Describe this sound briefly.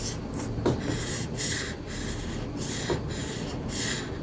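Felt-tip marker nib rubbing across paper in quick, repeated scratchy strokes as a light warm gray layer of shading is laid down, coming in runs with short pauses between them. Two brief, sharper ticks stand out above the strokes.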